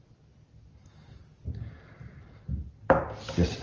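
Kitchen knife cutting the rind off a block of hard cheese on a plastic cutting board: quiet cutting and rubbing, with a few short knocks, the loudest about three seconds in.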